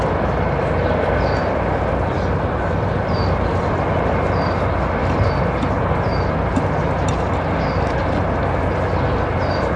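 Steady outdoor rushing noise with a short, high chirp repeating about once a second.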